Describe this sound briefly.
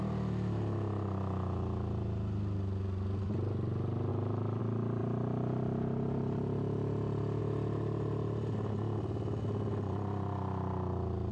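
Yamaha Y15ZR's single-cylinder four-stroke engine running under way, its pitch rising and falling several times as the rider accelerates and eases off.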